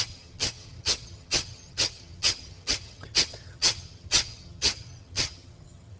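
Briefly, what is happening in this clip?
Kapalabhati breathing.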